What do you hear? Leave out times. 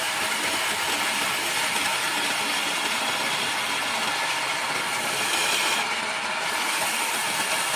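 Electric-motor-driven wood lathe running while a hand-held gouge cuts the spinning wood: a steady scraping hiss of tool on wood over the motor's hum, brightening several times during harder cuts.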